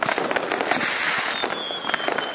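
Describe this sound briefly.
Roman candle firework firing shot after shot, gold-tailed stars shooting upward, with a rapid, unbroken run of pops and crackling.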